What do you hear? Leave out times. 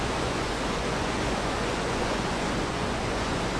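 Steady rush of white water pouring over a river weir, an even, unbroken noise.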